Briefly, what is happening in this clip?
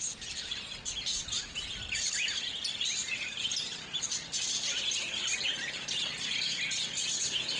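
A flock of budgerigars chirping and chattering continuously, many short high calls overlapping.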